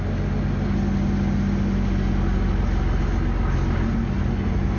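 Allis-Chalmers 190 XT Series III tractor's six-cylinder engine running steadily, heard from inside its metal cab.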